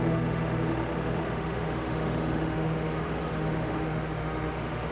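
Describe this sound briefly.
John Deere 710D backhoe's diesel engine running steadily under varying load as the boom and bucket are worked out and back. Late on there is one sharp clunk.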